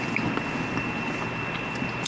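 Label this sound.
chewing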